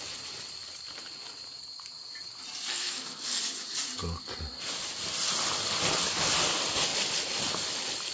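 Dry pine needles rustling faintly as they are spread by hand over a charcoal stove's grate, picking up from about two and a half seconds in, with a couple of short low knocks near the middle.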